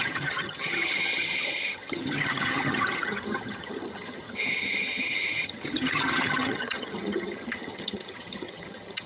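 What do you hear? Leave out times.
Scuba diver breathing through a regulator underwater, three breaths: each a hissing inhale through the demand valve next to a rushing gurgle of exhaled bubbles.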